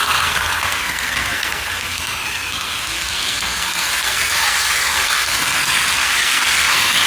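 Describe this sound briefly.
Tyco GP-20 model locomotive with a three-pole Power Torque motor running around the track, a whirring hiss of motor and wheels that swells as it passes close and fades as it moves off.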